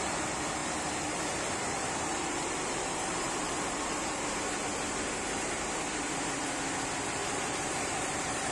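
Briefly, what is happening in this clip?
Ship's auxiliary diesel generator sets running steadily, a loud, even engine-room din with a faint steady hum in it.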